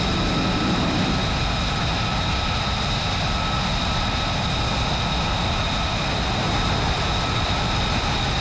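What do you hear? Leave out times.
F-35B fighter jet engines running, a loud steady rush with several high-pitched whining tones on top.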